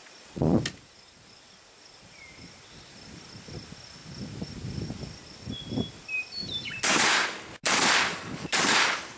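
Black-powder muzzleloading rifle firing a Maxi-ball: a loud boom near the end, heard three times in quick succession. A short thump comes about half a second in, and crickets chirp steadily underneath.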